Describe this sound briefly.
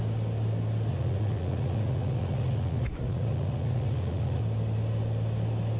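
Cabin noise of a 1952 Beechcraft Bonanza in flight: its flat-six piston engine and propeller drone steadily under a constant rush of air, heard from inside the cockpit.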